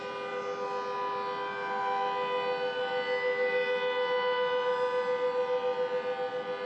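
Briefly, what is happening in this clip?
Several outdoor warning sirens sounding a steady tone together across the city, their pitches overlapping and the sound swelling and fading in waves.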